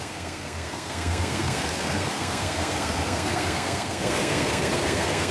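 Shallow rocky stream rushing over stones: a steady water noise that grows fuller about three and a half seconds in.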